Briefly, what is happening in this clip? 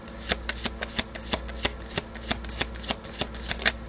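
Tarot cards being shuffled by hand.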